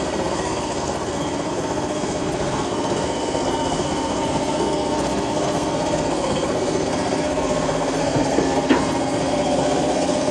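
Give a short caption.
Air compressor for a paint spray gun running steadily with an even mechanical drone.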